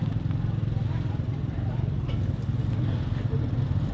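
A steady, loud low rumble with faint voices in the background.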